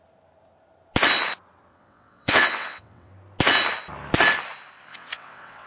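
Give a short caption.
A Daisy Legacy 2201 single-shot .22 Long Rifle bolt-action rifle being fired.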